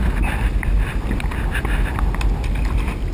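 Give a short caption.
Double-bladed kayak paddle strokes in calm water: the blades dip and pull with uneven splashes and drips, over a steady low wind rumble on the microphone.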